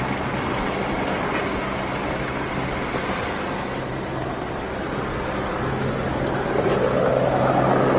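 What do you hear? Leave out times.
Eurocopter BK117 twin-turbine helicopter flying away after takeoff: a steady rotor and turbine drone, with passing road traffic swelling and fading several times.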